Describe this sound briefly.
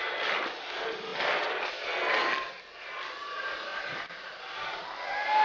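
Convention-hall audience.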